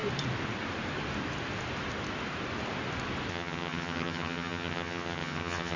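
Glowing campfire embers burning with a steady soft hiss and a few faint ticks.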